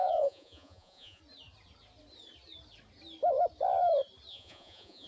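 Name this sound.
dove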